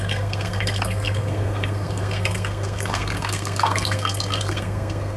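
Whey trickling and dripping from a muslin cloth bundle of paneer curds into a glass bowl of whey, a faint patter of drops over a low steady hum: the curds being drained.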